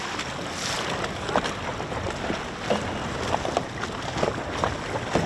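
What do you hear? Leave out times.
Choppy water lapping and slapping against the hull of a small boat in irregular short splashes, with wind rushing on the microphone.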